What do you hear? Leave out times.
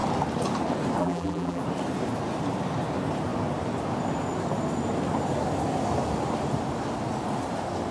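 A tram running past on its steel rails over steady street noise.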